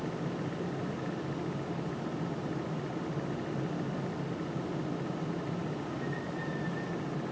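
Steady room noise of a classroom: an even low hum and hiss, like ventilation, with a faint thin high tone lasting about a second around six seconds in.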